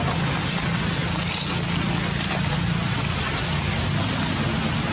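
A motor running steadily, its low hum stepping up in pitch about four seconds in, over a steady rushing noise.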